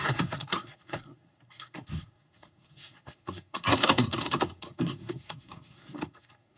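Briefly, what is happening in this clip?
Fibreboard panels and a saw guide rail being handled and set in place on a workbench: irregular knocks, taps and longer scraping slides, with no saw running.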